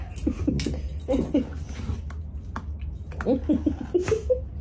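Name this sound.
dog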